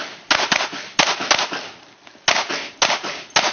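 Semi-automatic pistol firing about ten shots in quick, uneven strings, with a pause of about a second midway, each crack trailing into a short echo.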